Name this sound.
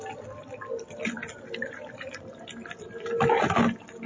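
simmering stew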